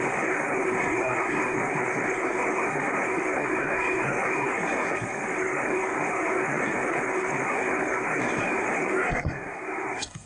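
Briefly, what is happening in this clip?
Icom IC-7300 transceiver's speaker hissing with static on the 20 m band while it listens on single-sideband between voice-keyer CQ calls.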